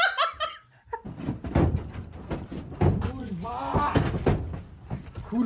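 High-pitched laughter that stops about half a second in. After a short silent gap come a few sharp knocks and thuds, with a brief voice among them.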